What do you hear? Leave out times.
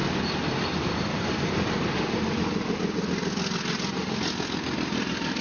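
KTM diesel-hauled passenger train passing over a level crossing.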